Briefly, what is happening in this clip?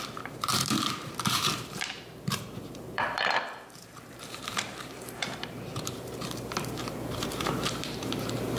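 Metal spoon scraping seeds and stringy pulp out of a halved spaghetti squash.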